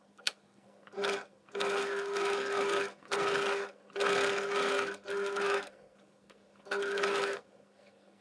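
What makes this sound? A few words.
sewing machine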